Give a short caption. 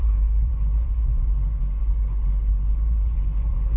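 A small boat's engine running under way, a steady low rumble mixed with wind and water noise.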